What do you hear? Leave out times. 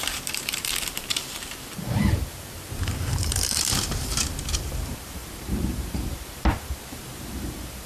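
Close-up leatherworking hand sounds: scratchy crackling and rustling of steel tools on leather.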